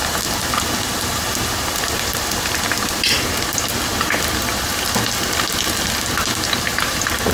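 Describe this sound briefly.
Egg-roll-wrapped shrimp tempura deep-frying in a pot of oil: a steady sizzle with constant fine crackling. A few sharper clicks come as metal tongs turn the rolls in the pot.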